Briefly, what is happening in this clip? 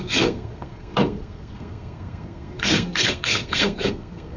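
Cordless drill/driver turning screws at a gas water heater's burner access cover, run in short trigger bursts.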